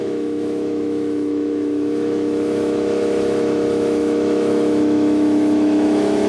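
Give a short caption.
Detroit Diesel 12V92 V12 two-stroke diesel of the Rite 750 Earthquake tractor, heard from the cab.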